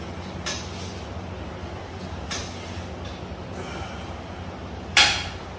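Plate-loaded lat pulldown attachment working through reps with light clicks from the bar and plates, then one loud ringing metal clank about five seconds in as the weight plates come down at the end of the set. A steady low hum lies under it.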